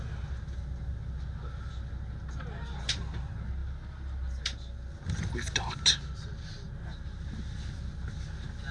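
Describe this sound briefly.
A tour boat's engine running with a steady low rumble, with voices faintly in the background and a few light knocks.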